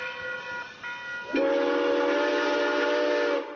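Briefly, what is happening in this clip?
Steam locomotive's chime whistle sounding a series of blasts for a grade crossing.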